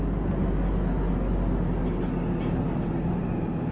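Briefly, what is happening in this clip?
Munich U-Bahn Type B metro car running in a tunnel: steady wheel-and-rail rumble with motor hum and a few short clicks from the track.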